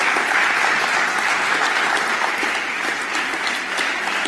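An audience applauding: many hands clapping densely and steadily, easing off slightly toward the end.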